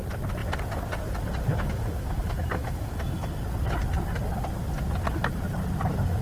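A steady low rumble with scattered light plastic clicks and knocks as motorcycle helmets are handled, put on and taken off.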